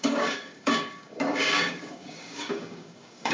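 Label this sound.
kitchen utensils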